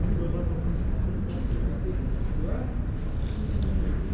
Berlin: Vermessungspunkt Friedelstraße / Maybachufer - Klangvermessung Kreuzkölln ::: 23.07.2013 ::: 01:52